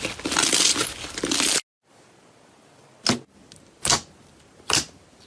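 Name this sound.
slime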